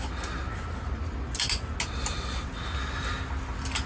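Scattered sharp clicks from a ratchet and spark plug socket being handled on the engine: a quick cluster about one and a half seconds in, one more just after, and a pair near the end, over a low steady hum.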